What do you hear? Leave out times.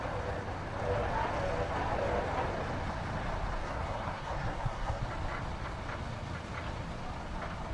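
Vulcan Foundry 0-4-0 diesel shunting locomotive running as it draws slowly closer along the track, its engine note mixed with wheels rolling over the rails.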